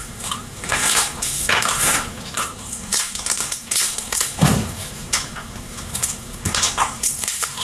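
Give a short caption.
Paper wrappers being peeled off Hubba Bubba bubble gum cubes, crinkling and snapping in quick, irregular clicks, over a faint steady low hum.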